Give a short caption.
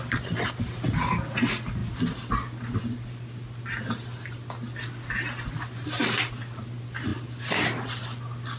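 A dog and a puppy play-wrestling: faint breathing, snuffling and mouthing noises with scattered short scuffles.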